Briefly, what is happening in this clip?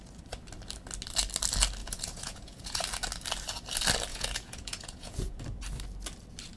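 Foil trading-card packs, NBA Hoops retail, being torn open and their wrappers crinkled, with the cards handled between the hands. This comes as repeated spells of ripping and crinkling.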